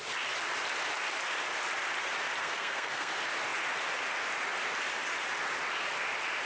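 An audience applauding: steady clapping that starts suddenly and keeps an even level.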